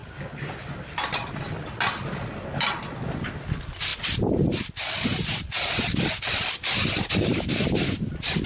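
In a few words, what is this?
spray gun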